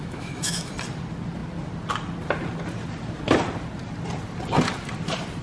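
Scattered clinks and knocks of hand tools and plastic fairing panels as the lower fairing of a Honda CBR600RR is unscrewed and taken off, about five separate knocks over a steady low hum.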